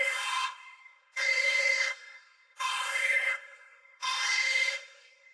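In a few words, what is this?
alarm tone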